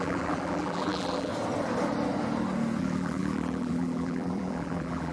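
Airbus A330 jet engines at takeoff thrust as the airliner lifts off and climbs away: a loud, steady rushing noise. About two seconds in, a low drone comes through and slides lower in pitch as the aircraft recedes.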